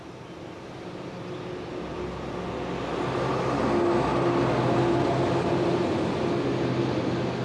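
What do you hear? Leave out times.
Sentry 14V outdoor warning siren sounding its steady alert tone.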